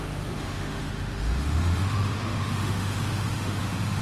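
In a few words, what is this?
excavator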